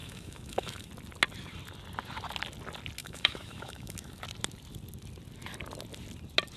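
Wooden spatula stirring a simmering beef, potato and pepper stew in a kazan over a wood fire, over a steady low crackle and sizzle, with about six sharp clicks scattered through.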